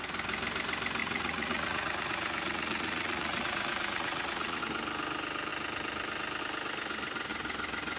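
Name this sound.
tractor engine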